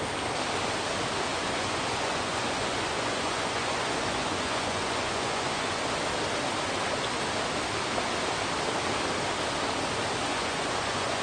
Zhonggua Rd., Puli Township, Nantou County - Stream sound
Stream sound
Zoom H2n MS+ XY
26 April 2016, ~12:00